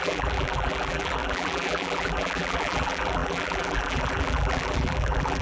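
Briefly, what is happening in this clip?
Shallow rocky river flowing over stones: a steady rushing babble of water, with an uneven low rumble underneath.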